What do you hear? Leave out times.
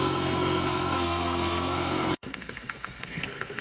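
Microcosm V-twin model steam engine running fast on steam fed from an electric steam cleaner.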